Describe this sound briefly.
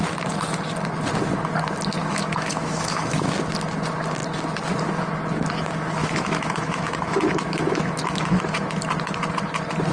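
Close-miked eating sounds: biting and chewing a wafer and strawberry tiramisu, with many small clicks and scrapes of a plastic fork in a plastic tray. A steady low hum runs underneath.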